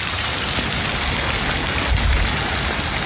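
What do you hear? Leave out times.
Steady spatter of water drops falling onto a pond's surface.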